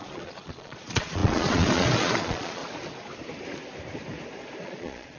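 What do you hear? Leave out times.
A man scrambling down a riverbank and going into the water after a hooked catfish.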